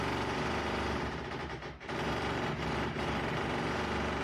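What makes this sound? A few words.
demolition hammer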